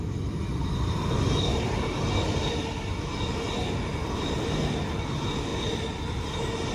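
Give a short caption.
Queensland Rail electric multiple unit at a station platform, its equipment giving a steady hum with high held tones.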